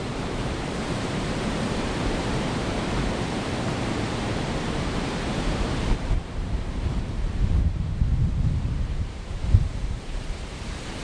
Hurricane Sandy, Fort Greene, Brooklyn, NY, USA - Hurricane Sandy
Hurricane Sandy, Brooklyn, New York. Corner of Fulton and Clermont Ave. 8:22 PM, 29 October, 2012. Wind in leaves of trees, sirens, wind whistling through buildings and wires. Metal clanking.
29 October 2012